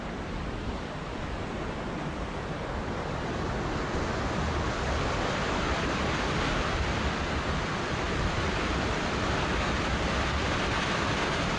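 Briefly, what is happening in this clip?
Ocean surf washing onto a sandy beach, a steady hiss of breaking and running water with wind rumbling on the microphone.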